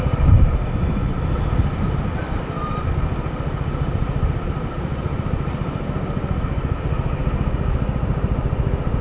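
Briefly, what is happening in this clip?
Steady low rumble and hum of an engine running nearby.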